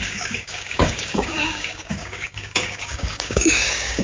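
Handling noise from a phone being held and moved: rustling and a few sharp knocks on the microphone, over a steady hiss.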